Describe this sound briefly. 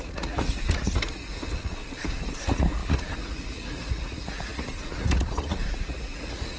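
Mountain bike clattering over rocks and roots on a rough descent: irregular sharp knocks and rattles from the bike, over a constant deep rumble.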